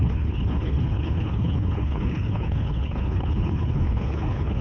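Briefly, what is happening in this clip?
Royal Enfield Interceptor 650 parallel-twin engine pulling the bike along at road speed, heard from the rider's seat with rushing wind.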